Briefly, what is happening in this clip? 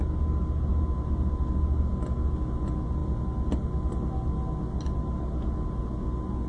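A few faint metallic clicks as a screwdriver works the set screws of an industrial straight-stitch sewing machine's rotary hook to loosen them, over a steady low hum.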